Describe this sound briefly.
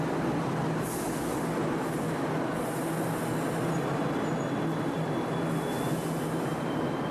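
Hong Kong Light Rail Phase I light rail vehicle running slowly into the platform and stopping, with a steady low hum, several short bursts of high hiss and a faint thin wheel squeal.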